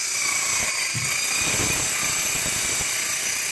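Handheld electric circular bone saw running steadily, its blade cutting through the rib bone of a thick ox rib steak, with a dense high-pitched noise.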